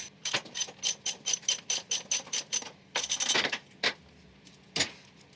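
Ratchet wrench clicking rapidly, about five clicks a second for nearly three seconds, as the motorcycle's side stand bolts are undone. A short scrape and two single metal knocks follow.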